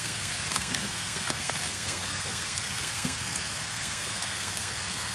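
Steady, even hiss with a few faint, scattered ticks.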